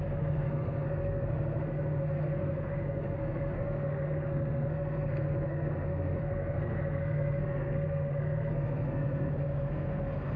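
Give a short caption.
2021 Yamaha SuperJet stand-up jet ski's three-cylinder four-stroke engine idling steadily at no-wake speed, a constant drone with a steady mid-pitched tone over it.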